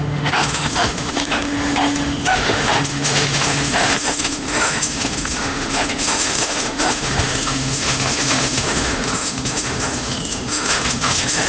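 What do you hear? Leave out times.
A greyhound running and spinning on dry dirt strewn with fallen leaves.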